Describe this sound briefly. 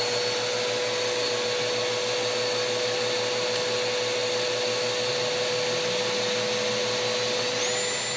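Vacuum motor running with a steady whine.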